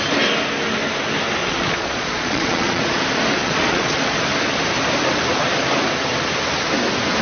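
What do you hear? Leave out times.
Industrial stainless-steel conveyor washing machine running with a steady hiss.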